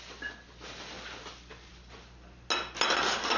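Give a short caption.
China plates and dishes clinking and knocking together as they are handled on a table.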